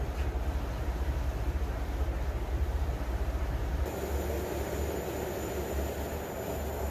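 Steady low mechanical rumble with an even rush of air from spray-painting equipment at work. About three and a half seconds in, it gives way to a steadier, plainer hum.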